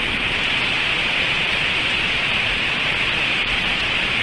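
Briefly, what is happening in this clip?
Heavy rain from a thunderstorm falling steadily on the forest, an even hiss.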